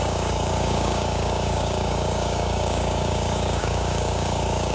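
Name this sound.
pressure washer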